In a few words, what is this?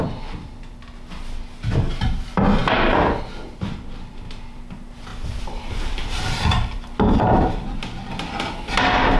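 wooden boards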